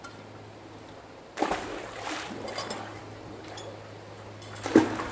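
Water splashing with clicks, starting suddenly about one and a half seconds in and again near the end, as a magnet-fishing rope is hauled up and the hooked object slips free back into the canal.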